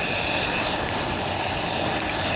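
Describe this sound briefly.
Portable gas stove burning steadily under a pot of simmering green curry, with a metal ladle stirring in the pot.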